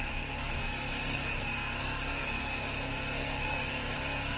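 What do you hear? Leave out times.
ATV engine running steadily as the quad is driven over a dirt trail.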